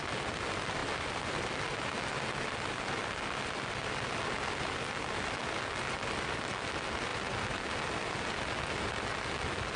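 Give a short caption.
Steady rain falling on surfaces: an even hiss that doesn't let up.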